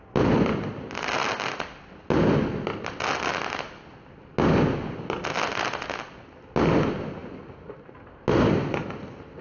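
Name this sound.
fireworks cake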